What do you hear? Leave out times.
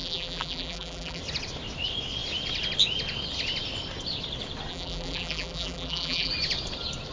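Several small birds singing and chirping, with many short, varied calls and trills overlapping throughout, over a steady low background noise.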